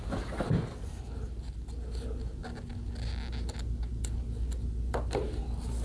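Small handling sounds of tape work: scraping, scratching and light clicks as tape is peeled and pressed down. There is a sharp knock about half a second in and a short rasp near the end.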